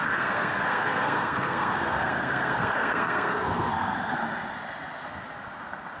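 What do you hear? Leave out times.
Road-vehicle noise with an engine note that rises and falls in slow sweeps.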